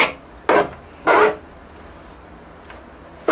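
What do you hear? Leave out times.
A wooden chopstick raking through a bird's nest spruce's tangled root mat to comb the roots out for repotting: about nine short scraping strokes.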